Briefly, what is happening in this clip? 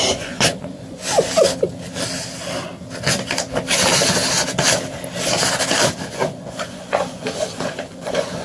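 Paper rustling and scraping against the carpet and the door's edge in irregular bursts, with sharp clicks, as a cat paws at a piece of junk mail poked under the door.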